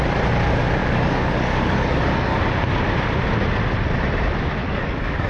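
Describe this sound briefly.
Onboard go-kart engine at racing speed on a wet track.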